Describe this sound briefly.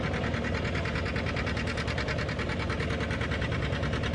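Vintage John Deere two-cylinder tractor engine working hard under load as it pulls a weight-transfer sled, its exhaust beating in a steady, rapid rhythm with no let-up.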